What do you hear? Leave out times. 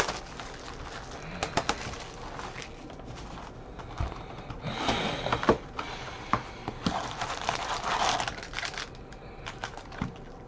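Foil trading-card pack wrappers crinkling and a cardboard box rustling as the packs are handled and taken out of a 2020 Bowman Draft hobby box, in several short bursts with a few small clicks between.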